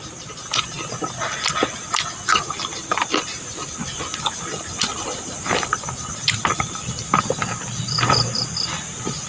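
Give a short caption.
Close-up chewing and crunching of cooked sugar-palm grubs.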